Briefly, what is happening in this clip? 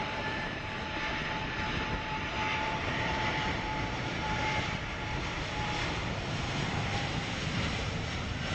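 Boeing 777-300ER's GE90-115B turbofans spooling up to takeoff power.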